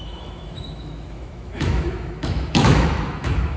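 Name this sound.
volleyball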